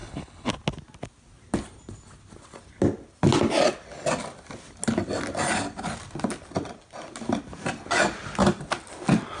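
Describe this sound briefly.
Cardboard shipping box being opened by hand: a few knocks as it is handled.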